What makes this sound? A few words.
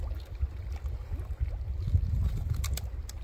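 wind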